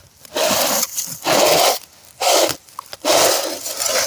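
Cardboard sheet carrying a pile of metal millings on a strong magnet being shifted, giving four short bursts of scraping and rustling with quiet gaps between them.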